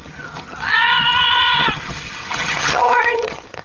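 A child's long yell held at one pitch for about a second, then a short hiss and a second, shorter call about three seconds in.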